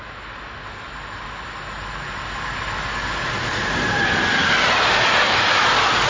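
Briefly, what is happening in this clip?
Container freight train hauled by a Siemens ES 64 F4 (Class 189) electric locomotive passing close by.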